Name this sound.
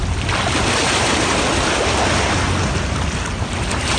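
lake waves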